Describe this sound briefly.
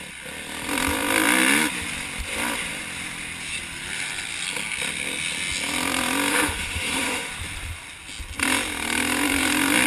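KTM motocross bike's engine revving hard and backing off again and again as it is raced, with wind rumbling on the helmet-camera microphone.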